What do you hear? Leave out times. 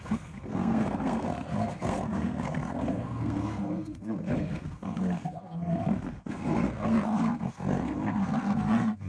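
A lion and a tiger fighting, snarling and roaring without a break.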